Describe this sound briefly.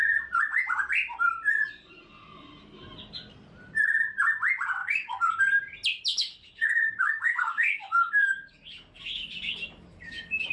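Caged songbirds singing.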